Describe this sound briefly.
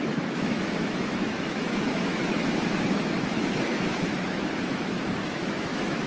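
Ocean surf breaking and washing over a rocky shoreline: a steady rush of waves.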